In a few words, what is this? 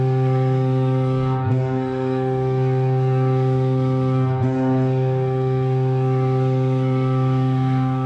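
goal horn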